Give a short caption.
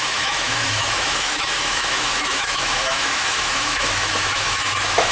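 Ground beef sizzling steadily in a skillet as it browns.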